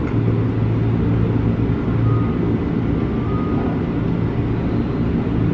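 Steady low hum of a JR 205-series electric commuter train standing at the platform with its onboard equipment running while it waits to depart.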